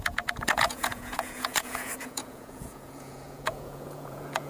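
Camera being handled and repositioned: a quick run of clicks and knocks, followed by a steady low hum with two single clicks near the end.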